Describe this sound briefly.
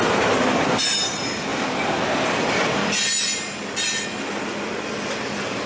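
Double-stack intermodal container cars rolling past at track speed: a steady rumble of wheels on rail with occasional clacks over joints.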